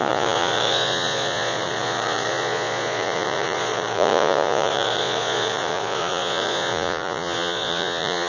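Radio-controlled race cars running on an indoor carpet track, a steady noisy hum from their motors and tyres that swells as cars pass close: at the start, about four seconds in and again near the end.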